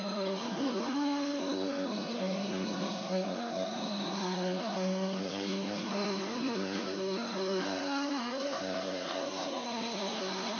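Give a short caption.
Corded electric sheet-metal shears (electric tin snips) cutting through a school bus's steel interior wall panel: a steady motor hum with a thin high whine, its blade chopping rapidly up and down.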